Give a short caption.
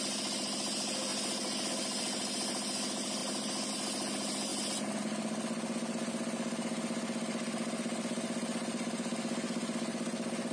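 A single-cylinder diesel engine of the dompeng type running a table circular saw.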